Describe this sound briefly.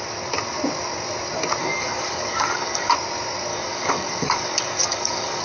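Cans, bottles and plastic containers clinking and tapping as they are set onto the shelves and door racks of a mini fridge, in irregular clusters of sharp clicks over a steady low hiss.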